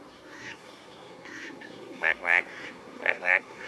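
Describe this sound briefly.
Waterfowl calling on a pond.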